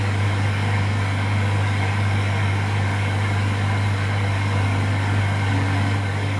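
Porsche 718 Cayman GT4 Clubsport's 3.8-litre flat-six idling with the car standing still, heard from inside the cockpit as a steady low hum.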